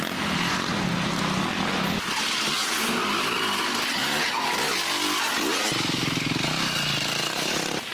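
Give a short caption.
Enduro dirt-bike engines revving hard as riders pass on a forest track, the engine note rising and falling with the throttle. The sound changes abruptly a few times.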